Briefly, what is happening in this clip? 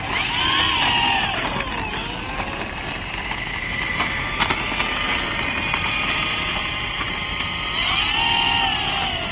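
E-flite P-51 Mustang 1.2 m model plane's electric motor and propeller whining, the pitch rising and falling again and again with the throttle as it taxis and takes off.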